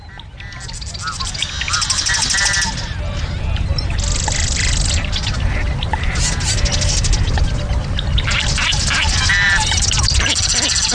Bear River Migratory Bird Refuge at dawn
Corinne, UT, USA, 18 May 2010, 07:46